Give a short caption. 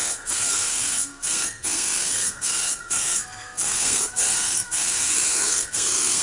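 Gravity-feed compressed-air paint spray gun hissing as it sprays paint onto a steel frame. The hiss breaks off for a moment many times throughout.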